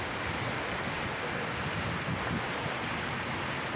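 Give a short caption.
Heavy monsoon downpour hissing steadily on a concrete rooftop, with a few short low rumbles of wind gusting on the microphone.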